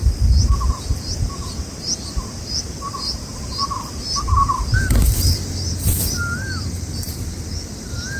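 Bulbuls calling at the nest: a steady run of short, high chirps about two a second over short lower notes. Around four and a half and five and a half seconds in there are two brief flurries of wing flutter, and a few clear, wavering calls follow.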